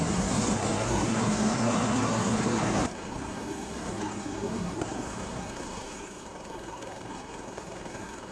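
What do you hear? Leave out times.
Diesel tractor engine running hard under load while the tractor works its way out of mud.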